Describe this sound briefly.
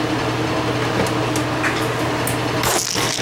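Hands handling the wiring and chassis of an opened stereo receiver: a short rustle, a few light clicks.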